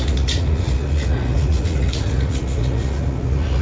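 A few faint clicks and light handling noises from a small dry-shampoo powder canister with a plastic lid being turned over in the hands, over a low steady hum.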